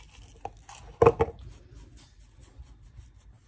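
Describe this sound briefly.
Herb and garlic seasoning rattling out of a plastic shaker as it is shaken over a raw steak, a quick run of small gritty ticks.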